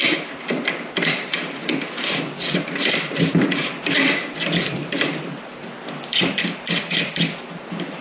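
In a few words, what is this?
metal tools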